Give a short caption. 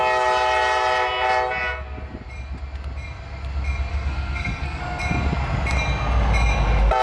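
Norfolk Southern diesel locomotive's air horn sounding three chords.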